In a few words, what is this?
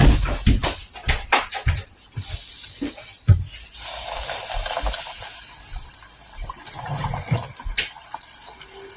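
deep fryer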